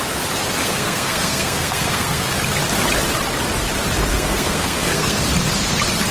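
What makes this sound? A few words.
rain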